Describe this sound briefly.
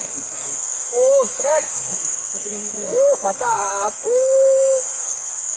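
Steady, high-pitched insect chorus from the forest, unbroken throughout.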